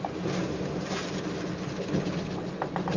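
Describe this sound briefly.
Wooden spoon stirring cane-sugar syrup in a metal pot over a steady hum and hiss.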